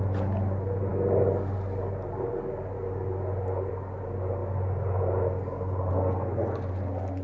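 A steady low engine-like drone with a constant pitch, swelling slightly louder about one and a half seconds in and again around six seconds in.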